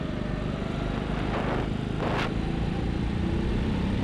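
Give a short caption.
Go-kart engine recorded onboard, its pitch rising and falling as the kart accelerates out of corners and slows into them.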